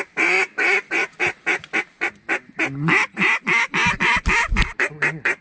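Duck call blown by a hunter: a loud, rapid string of short quacks, about five a second, at a steady pace throughout.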